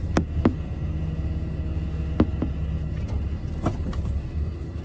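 A vehicle engine running steadily at low speed, a low rumbling hum, with a few sharp knocks scattered through it.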